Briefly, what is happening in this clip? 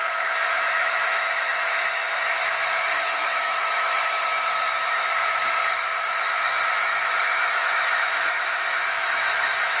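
HO-scale model diesel locomotive's sound decoder playing a steady diesel engine drone as the locomotive creeps slowly forward.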